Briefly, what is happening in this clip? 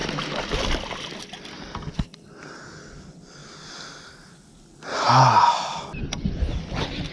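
An angler breathing hard while fighting a hooked bass.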